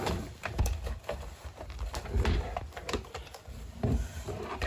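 Irregular clicks and knocks of a large plastic Indominus Rex toy being handled and shifted about on a wooden floor, with the loudest knock about two and a half seconds in.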